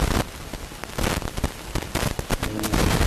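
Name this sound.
crackle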